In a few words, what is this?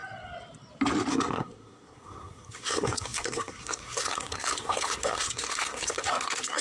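water splashing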